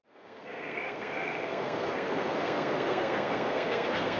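A sustained tone fades out to a moment of silence. Outdoor ambience then fades in: a steady hiss with a few short bird calls about a second later.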